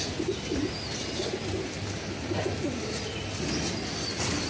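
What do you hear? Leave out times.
Domestic pigeons cooing, low and soft, over and over.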